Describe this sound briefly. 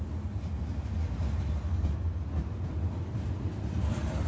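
Train running on the rails: a steady, loud low rumble with a few faint knocks from the wheels and track.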